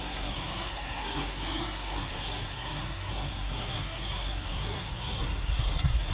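A chainsaw running steadily on a log-building site, getting louder for a moment near the end.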